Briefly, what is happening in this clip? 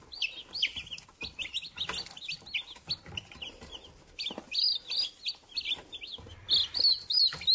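Broiler meat chicks peeping, a dense, continuous chorus of short high peeps.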